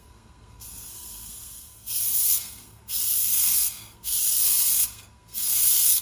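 Compressed air hissing in bursts as it is squirted into a hole punched in the side of a gear oil bottle, pressurising it to force the oil down a hose into the transmission fill hole. A faint hiss starts about half a second in, followed by five loud bursts of about a second each with short pauses between.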